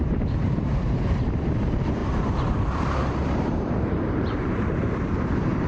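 Class 158 diesel multiple unit running at a distance, a low steady drone, mixed with wind buffeting the microphone.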